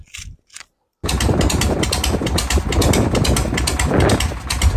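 A few faint clicks, then, from about a second in, a 1981 Harley-Davidson FXWG Wide Glide's Shovelhead V-twin running with a rapid, even mechanical clatter over a deep exhaust rumble.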